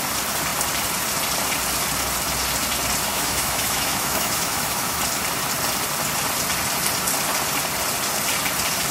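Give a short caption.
Steady rain falling in a thunderstorm.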